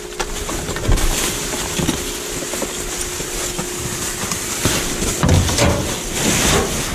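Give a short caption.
Thin plastic trash bags rustling and crinkling in irregular bursts as gloved hands rummage through them, with a steady faint hum underneath.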